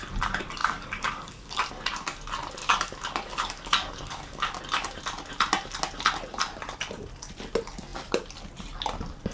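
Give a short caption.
German Shepherd mix eating raw monkfish.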